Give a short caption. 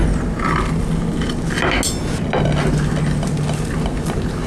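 Metal utensil clinking and scraping on a ceramic plate as a soft cake is cut into wedges, with a handful of sharp clinks between quieter scrapes.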